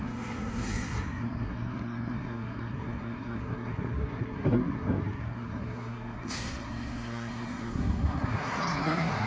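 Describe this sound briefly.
Mack LEU garbage truck's engine idling steadily.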